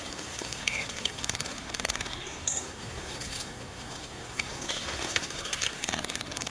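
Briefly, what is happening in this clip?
Eastern bluebirds bathing in a shallow bird bath: bouts of splashing and water patter as they flick their wings.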